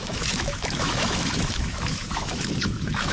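Water splashing and rushing along a sea kayak's hull as it is paddled through choppy water, with wind buffeting the microphone.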